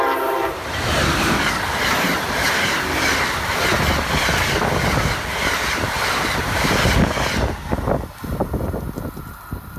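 An Amtrak ACS-64 electric locomotive sounds one short horn blast, about a second long, as it reaches the camera. Then the train passes at speed with loud wheel and rail noise and wind rush, which fades about seven and a half seconds in, leaving a few knocks as the last car goes by.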